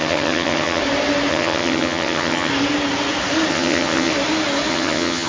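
Pulling vehicle's engine running hard at full throttle under load, with a thin high whistle over it. The pitch holds steady, wavers briefly about three seconds in, and the engine note drops off about five seconds in as the run ends.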